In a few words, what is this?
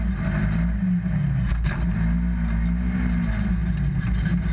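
UTV engine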